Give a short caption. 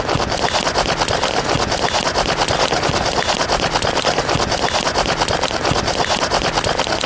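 Bow drill in use: a wooden spindle spun by a corded bow grinds and rasps in its socket in a chaga tinder-fungus hearth, stroke after stroke, working the fungus toward a smouldering ember.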